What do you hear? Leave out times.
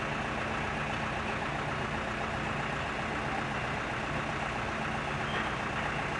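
Diesel engine of a truck-mounted mobile crane idling steadily.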